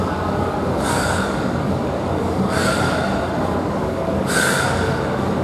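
A woman's sharp breaths out, three in all, about one every one and a half seconds in time with swinging a light dumbbell forwards and back, over a steady low hum.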